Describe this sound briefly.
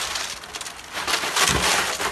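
Wet gravel-mix concrete sliding and spilling out of a tipped wheelbarrow into a wooden form.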